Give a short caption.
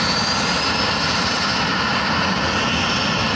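Small aircraft's engines running and growing gradually louder.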